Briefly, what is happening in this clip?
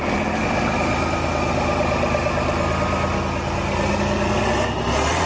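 Six-wheeled off-road trial truck's engine working hard as the truck climbs a steep sandy slope.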